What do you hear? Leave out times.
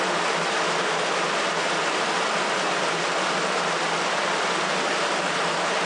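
Water rushing through a sewer: a steady, unbroken rush with little deep rumble.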